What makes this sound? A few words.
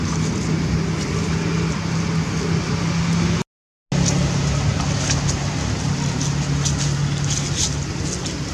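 motor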